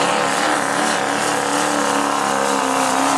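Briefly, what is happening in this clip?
Turbocharged diesel pickup engine at full throttle under heavy load, pulling a weight-transfer sled. It holds a high, steady pitch that creeps slowly upward.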